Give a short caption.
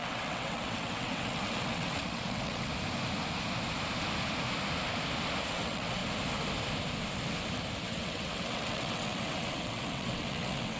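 Ocean surf breaking, a steady even roar of waves.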